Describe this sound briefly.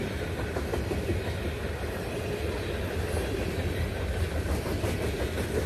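Freight cars of a long train rolling past close by: a steady rumble and clickety-clack of steel wheels over the rails.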